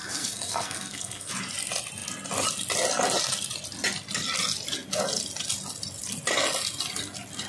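Small fish sizzling and crackling in hot oil in an iron kadai while a metal spatula scrapes and lifts them out, with a few sharp clinks of the spatula against the pan and the steel plate near the end.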